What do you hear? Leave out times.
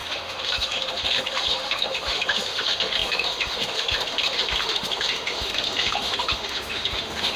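Cilor skewers (tapioca-dough balls) sizzling in hot cooking oil in an aluminium wok.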